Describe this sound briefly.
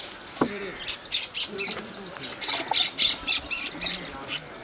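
Many small birds chirping and squawking in quick, overlapping calls. Three sharp knocks stand out above them.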